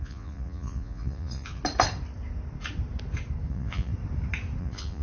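Eating sounds: chewing, with scattered sharp clicks and light clinks of chopsticks against small dishes. The loudest click comes about two seconds in.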